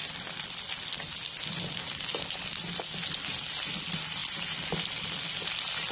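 Butter sizzling and crackling as it melts in a hot frying pan of scored chestnuts. A few light knocks come from a silicone spatula stirring the chestnuts.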